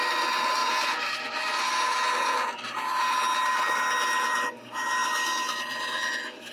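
Benchtop band saw running and cutting a 1-inch wooden board, a steady whine with the sawing noise on top. The cutting sound drops out briefly twice as the feed pauses.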